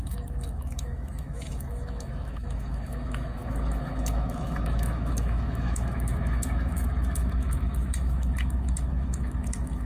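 A cat chewing and lapping wet cat food from a plate, with scattered small wet clicks of eating. A low, steady rumble runs underneath and swells in the middle.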